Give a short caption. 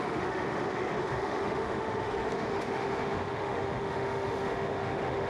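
NS 2200-class diesel-electric locomotive running steadily as it hauls a train of carriages past, its engine note shifting up slightly as it gets under way, with the carriages rolling along the track.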